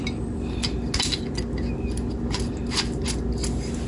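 Light kitchen handling noises: a few short clicks and taps, the sharpest just at the start and about a second in, over a low steady hum.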